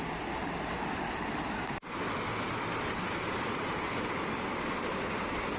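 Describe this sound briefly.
Steady rushing of sea surf washing over shoreline rocks, mixed with wind.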